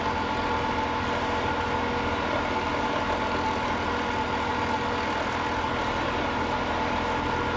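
Grizzly wood lathe running steadily, with a steady motor whine, while a long-handled turning tool cuts into a spinning blank of dry, punky spalted wood.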